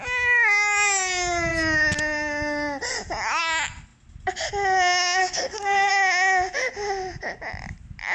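A toddler crying: a long wail that slowly falls in pitch, then a run of shorter, wavering cries broken by quick gasps for breath.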